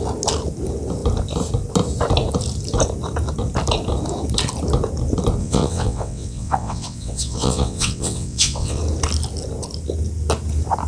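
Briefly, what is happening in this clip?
Close-miked chewing of rice and fish curry eaten by hand, with many small sharp clicks. Fingers scrape and gather the rice across a steel plate.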